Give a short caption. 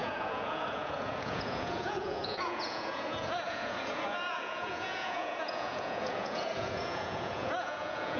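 Basketball bouncing on a hardwood gym floor, with indistinct players' voices echoing through the hall.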